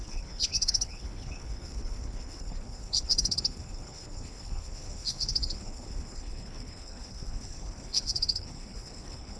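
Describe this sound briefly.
Steady high-pitched insect chorus.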